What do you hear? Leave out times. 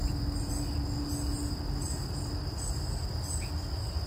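Crickets trilling in a steady, continuous high drone.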